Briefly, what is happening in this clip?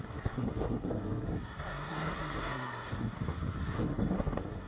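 Land Rover engine idling with scattered knocks.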